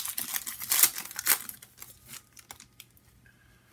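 Panini Prizm trading-card pack wrapper being torn open and crinkled, a dense crackling rustle for the first second and a half or so, then fading to faint sparse crackles as the cards are slid out.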